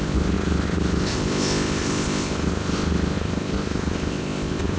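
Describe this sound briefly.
Domestic cat purring steadily as its cheek is scratched.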